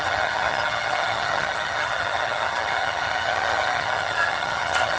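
Vertical slow juicer running as it juices vegetables: a steady motor whine and hum that stops abruptly near the end.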